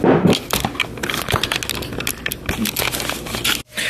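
Grocery packaging being handled, crinkling and rustling in a run of irregular crackles that cuts off suddenly near the end.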